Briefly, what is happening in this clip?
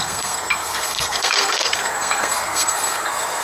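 Cardboard rubbing and scraping against a boat's fibreglass cabin front as a panel is laid against it. A few light clicks come first.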